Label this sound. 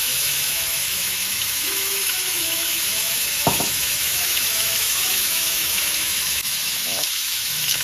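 frying meat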